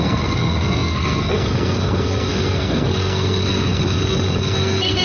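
Hero Gusto 125 scooter's single-cylinder engine running steadily at riding speed, with road and wind noise around it.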